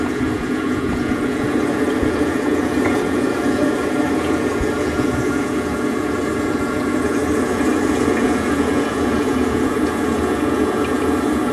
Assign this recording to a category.
Sound effects > Objects / House appliances